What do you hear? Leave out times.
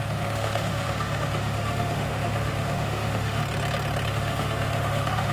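Farm tractor's diesel engine running at a steady speed under load while it crawls up a steep soil slope in low gear.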